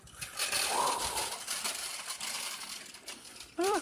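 Shopping cart pushed across rough asphalt, its wheels and wire basket rattling.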